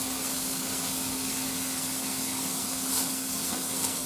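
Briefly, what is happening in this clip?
Sliced pork sizzling in a frying pan as it is stirred with wooden chopsticks, over a steady low hum.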